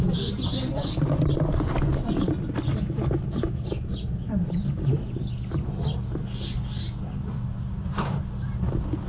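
Ducklings peeping: short, high calls that fall in pitch, roughly one a second, with light pattering in the brooder bedding over a steady low hum.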